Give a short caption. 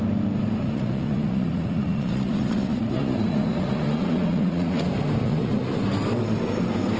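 Heavy diesel truck engines of a dump truck and a big-rig tractor held at high revs, running loud and steady with a wavering pitch.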